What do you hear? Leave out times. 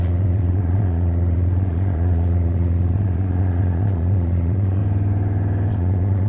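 Steady low hum of an electric oven running at full baking heat, with a few faint light clicks now and then.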